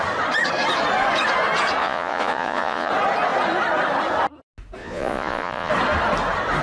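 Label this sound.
laughter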